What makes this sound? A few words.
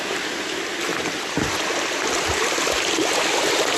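stream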